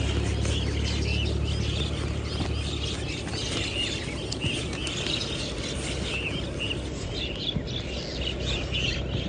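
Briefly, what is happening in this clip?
Birds chirping in the background over a steady low rumble, with scattered scraping and clicking as soil is scraped away by hand and tool.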